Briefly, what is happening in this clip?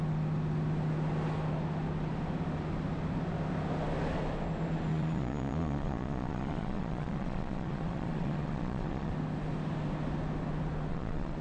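Scania G500 truck engine droning steadily at constant revs, held in gear on a long downhill descent without foot brakes, heard from inside the cab.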